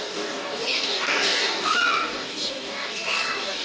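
Young children chattering and calling out over one another, with one louder high-pitched call about halfway through.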